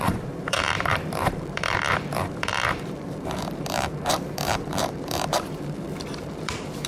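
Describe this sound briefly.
Typing on an EPOMAKER Brick 87 tenkeyless mechanical keyboard.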